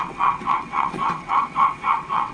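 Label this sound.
model railway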